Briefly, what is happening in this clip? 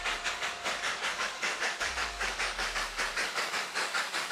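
A moving train.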